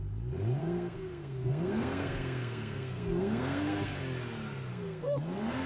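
BMW 335i's turbocharged 3.0-litre straight-six, heard at its single exhaust tip, revved four times from idle, each rev climbing and falling back. It runs on the stock exhaust with its large catalytic converter still in place, with sport mode and the exhaust valves open.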